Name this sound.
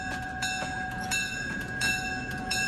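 locomotive bell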